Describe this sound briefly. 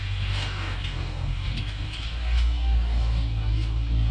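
Lifted four-wheel-drive truck crawling over rock at low speed.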